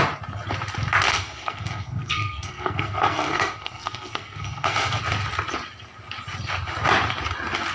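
Clear plastic parcel wrapping crinkling as it is pulled and torn open by hand, with a few sharp crackles.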